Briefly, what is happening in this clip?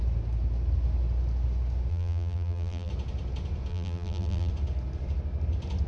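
Scania N230UD double-decker bus's five-cylinder diesel engine and driveline heard from the upper deck as the bus drives along: a steady low rumble with a faint whine that rises and falls as it speeds up and slows.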